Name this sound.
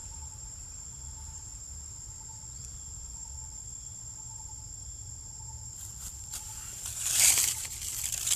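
leaf litter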